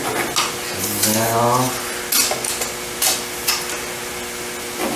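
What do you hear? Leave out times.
Light clicks and taps of a steel tape measure and pencil on wooden boards as they are measured and marked.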